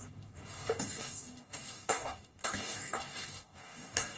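Forks scraping and clinking against plates as noodles are eaten, with noodles being slurped in between.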